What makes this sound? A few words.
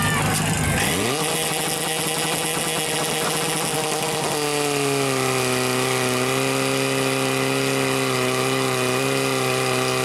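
fire pump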